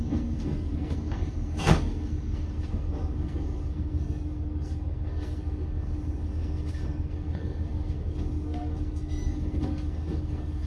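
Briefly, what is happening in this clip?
ET122-1000 diesel railcar running along the line, heard from inside the front of the car: a steady low drone with a steady hum above it. Scattered wheel clicks come over the track.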